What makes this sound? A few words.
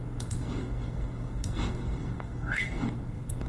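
computer mouse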